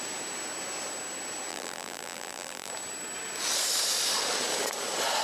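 Portable single-burner gas camping stove alight, its burner giving a steady rushing hiss under a pan of water. The hiss grows louder and brighter for the last couple of seconds, and there are a few sharp knocks near the end.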